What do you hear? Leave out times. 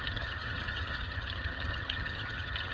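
Underwater ambience picked up by a submerged camera.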